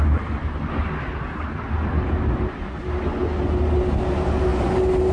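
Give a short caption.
City street traffic: a continuous rumble of cars driving along a wide avenue.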